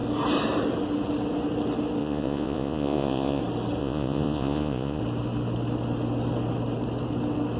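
Steady hum of a ship's engines and machinery over wind and sea noise. A brief rush of noise comes about half a second in, and a fainter one about three seconds in.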